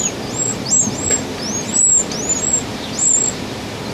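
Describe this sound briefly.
Eurasian wren nestlings begging.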